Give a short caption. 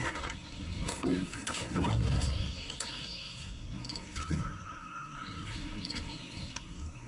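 Birds chirping over outdoor river-swamp ambience, in short repeated high calls.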